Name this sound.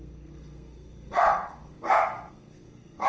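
dog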